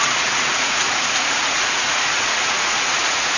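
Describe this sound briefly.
Heavy rain pouring down on a wet paved street, a steady, even hiss of a downpour.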